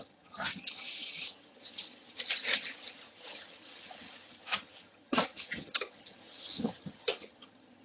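Cardboard box being handled and slid about: scattered taps and knocks with several brief scraping rustles of cardboard.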